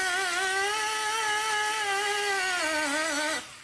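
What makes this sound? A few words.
power tool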